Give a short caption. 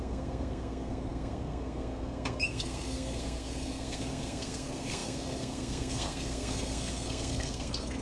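Kitchen tap running into a sink while a whole sea bream is rinsed and scrubbed under the stream.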